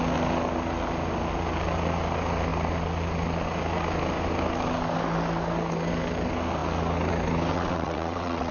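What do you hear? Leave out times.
Rescue helicopter hovering overhead, its rotor and engine running steadily with a deep rhythmic throb, heard from close beneath on the long line.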